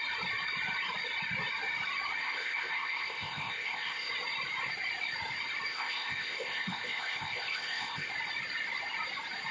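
Rain falling steadily on trees and foliage, with a steady high-pitched chorus underneath and scattered soft low knocks.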